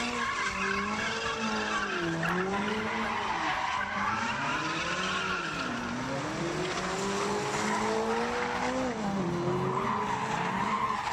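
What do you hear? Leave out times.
A car's engine revving up and down over and over.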